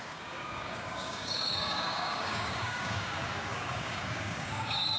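Basketball bouncing on a hardwood gym floor, with voices echoing around the hall. Two brief high-pitched tones come through, about one and a half seconds in and again near the end.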